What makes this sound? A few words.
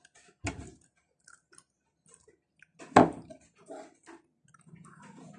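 chewing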